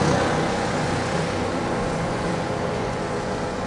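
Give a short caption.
Street traffic with engines running throughout.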